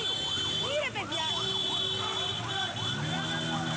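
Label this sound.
siren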